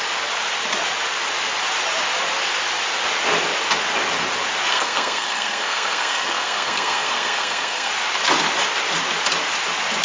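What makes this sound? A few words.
car wiring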